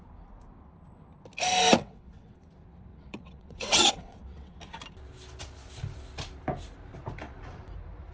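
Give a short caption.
Cordless drill-driver driving screws through a steel mounting plate into a wooden frame.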